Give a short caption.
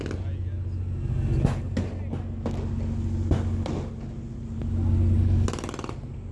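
A boat's engine runs steadily with a low drone while under way.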